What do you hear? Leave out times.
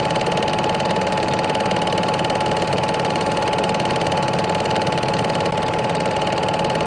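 Home-movie projector running steadily: a continuous mechanical whirr with a constant hum that does not change.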